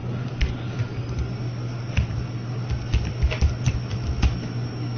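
Computer keyboard keys clicking as text is typed, in irregular keystrokes, over a steady low hum.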